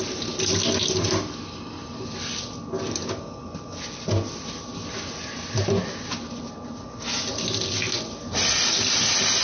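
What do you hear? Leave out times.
Kitchen faucet running into a stainless steel sink.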